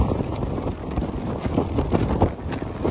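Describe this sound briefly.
Storm-force wind buffeting the microphone: loud, continuous wind noise with rapid, uneven gusting flutter.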